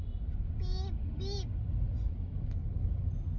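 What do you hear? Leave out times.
Steady low rumble of a moving car heard from inside the cabin.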